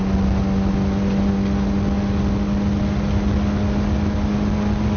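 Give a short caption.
Mazda MX-5 race car's four-cylinder engine heard from inside the cockpit, running at a steady high pitch at speed over road and wind noise.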